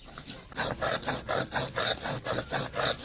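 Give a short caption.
Stone muller rubbed back and forth on a flat grinding stone (sil-nora), grinding mustard seeds into paste.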